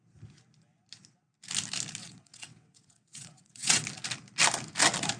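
Wrapper of a Donruss baseball card pack being torn open and crinkled, in a run of short crackling rips.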